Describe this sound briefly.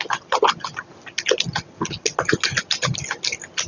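Close-miked chewing and biting of chicken masala wrapped in laccha paratha: a dense run of short wet mouth clicks.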